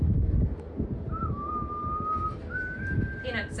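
A person whistling long held notes, each a step higher than the last, over a low rumble inside a moving gondola cabin. A brief voice cuts in near the end.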